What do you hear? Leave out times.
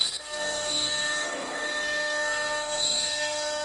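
A 4-axis CNC router's spindle is running with a steady whine while its bit cuts and rasps into a gourd turned on the rotary axis. Several steady tones come and go as the machine moves.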